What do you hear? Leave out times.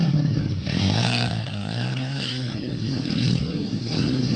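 Motocross bikes revving hard through a dirt corner, engine pitch rising and falling again and again as riders pass one after another.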